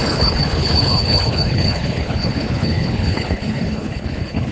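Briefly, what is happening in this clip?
Freight train of autorack cars rolling past close by, a steady rumble of steel wheels on rail.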